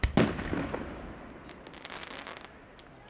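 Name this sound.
fireworks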